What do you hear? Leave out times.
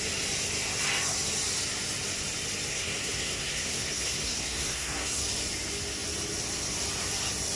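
Steady hiss of running water while dirty aquarium filter cotton is rinsed, over a steady low hum.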